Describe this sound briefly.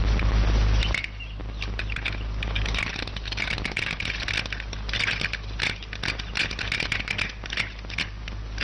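Crackly old film soundtrack: dense, irregular clicks and crackle over a steady low hum.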